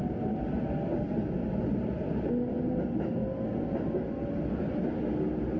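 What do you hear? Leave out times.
Inside an electric commuter train on the move: steady rumble of wheels on the rails with a few light clicks, under a motor whine that slowly rises in pitch as the train gathers speed.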